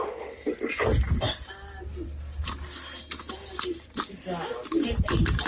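Plastic action figure being handled: scattered clicks and knocks of hard plastic, in a dense cluster near the end, with a faint, unclear voice in the middle.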